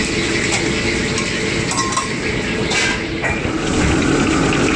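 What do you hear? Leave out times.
Steady rushing, hissing noise at a commercial wok station, with hot oil bubbling in a wok.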